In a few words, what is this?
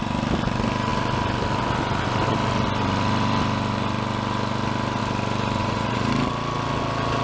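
tiller engine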